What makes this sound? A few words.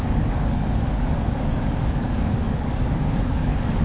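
cricket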